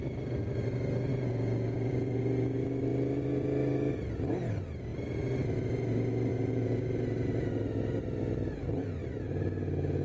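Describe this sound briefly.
Motorcycle engine pulling away and accelerating, with its pitch rising through the revs.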